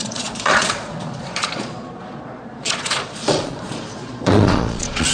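A few short knocks and rustles at irregular moments, then a louder dull thump about four and a half seconds in.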